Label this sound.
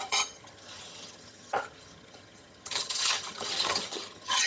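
knife chopping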